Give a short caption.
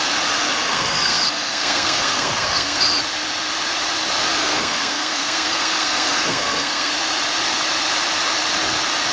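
Electric drill with a spade bit running and boring holes in wood, a steady motor whine and cutting noise.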